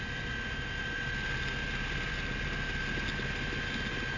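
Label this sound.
helicopter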